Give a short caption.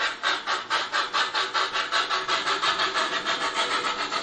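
Steam locomotive sound from the ESU LokSound 5 sound decoder in a KM1 Gauge 1 model of a class 89 (Prussian T3) tank engine, played through the model's loudspeaker.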